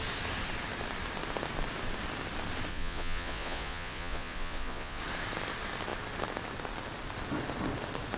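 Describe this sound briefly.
Steady rain falling on a city street.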